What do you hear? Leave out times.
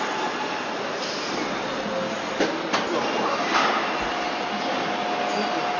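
Car assembly-line factory noise.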